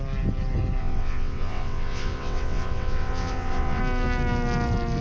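Propeller-driven radio-controlled model airplane flying overhead, its engine note running steadily, then getting louder about two and a half seconds in and sliding slowly down in pitch.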